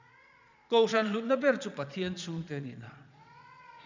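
A man's voice over a public-address system, speaking loudly with a strongly rising and falling pitch. It sets in about a second in and trails off by about three seconds.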